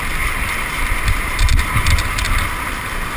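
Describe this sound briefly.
Bicycle rolling along a trail of dry leaf litter: a steady rolling hiss from the tyres, low rumble of wind on the microphone, and sharp knocks from bumps in the trail.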